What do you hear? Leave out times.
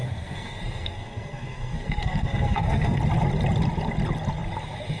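Scuba diver breathing underwater through a regulator.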